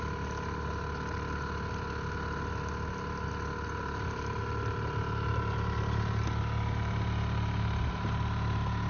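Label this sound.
outboard motor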